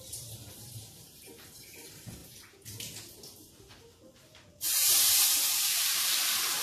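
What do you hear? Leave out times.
Water poured into a hot AMC stainless-steel pan crusted with browned chicken residue hisses and sizzles loudly the instant it hits.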